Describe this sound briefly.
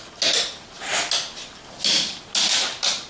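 Terrier sniffing and snuffling in irregular clusters of short bursts, with scattered clicks of its claws on a laminate floor, broken by a few brief pauses.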